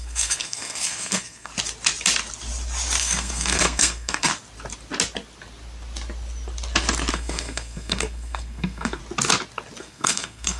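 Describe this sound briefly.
Notebook paper crinkling and tearing in irregular bursts as a baby grabs and pulls at the pages of a spiral-bound notebook.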